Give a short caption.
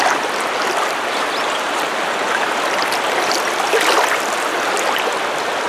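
Steady rushing of a shallow, rocky creek flowing over riffles, with a few brief faint ticks now and then.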